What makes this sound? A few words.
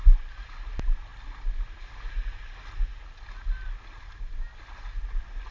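water lapping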